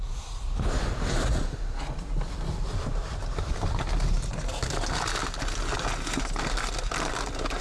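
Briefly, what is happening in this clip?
Camouflage clothing fabric rubbing and shifting against a body-worn camera and its microphone.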